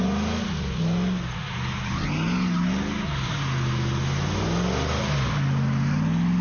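Car engine revving up and down over and over, each rise and fall lasting about a second, under a steady rushing noise.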